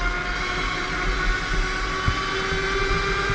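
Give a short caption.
Go-kart running at speed, heard from onboard: a steady motor whine that dips in pitch several times and climbs again, over low rumble from the track and occasional short knocks.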